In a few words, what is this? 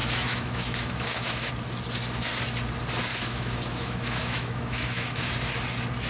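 underpad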